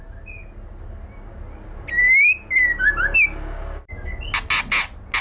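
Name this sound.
shama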